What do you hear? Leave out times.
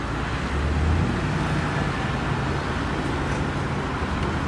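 Range Rover Sport SVR's 5.0-litre supercharged V8 running as the SUV pulls away and drives past.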